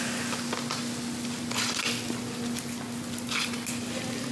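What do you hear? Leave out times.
A rabbit nosing and tipping a small black plastic plant pot on a tiled floor: scattered light knocks and scrapes of the pot against the tiles.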